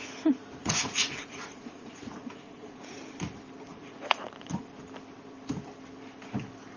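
Irregular thumps and taps from a dog moving about and playing on a rug, with a brief squeak about half a second in, over a steady low hum.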